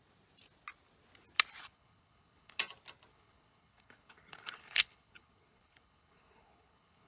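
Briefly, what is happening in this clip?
Irregular small metallic clicks and rattles of .22 LR cartridges being handled and pressed one by one into a Walther P22Q pistol magazine, with a few sharper clicks among them.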